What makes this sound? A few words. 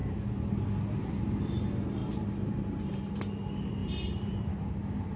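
background noise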